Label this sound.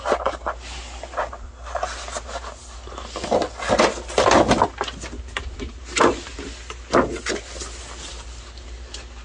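album handling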